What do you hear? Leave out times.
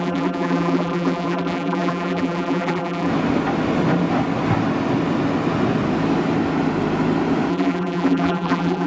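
JCB 3DX backhoe loader's diesel engine running at a steady speed as the machine drives slowly along a rocky track, with a few faint clanks from the machine.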